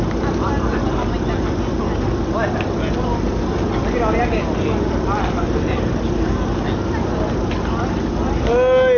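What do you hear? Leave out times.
Outdoor crowd chatter over a steady low hum.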